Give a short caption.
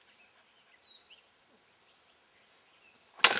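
A two-handed Chinese sword chopping through bamboo.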